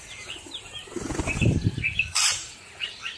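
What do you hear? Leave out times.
Rose-ringed parakeets giving short, shrill screeching calls.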